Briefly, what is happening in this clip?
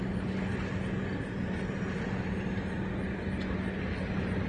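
Cruise ship passing, its engines giving a steady low hum over a constant wash of noise.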